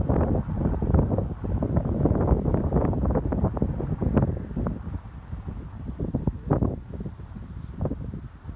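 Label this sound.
wind noise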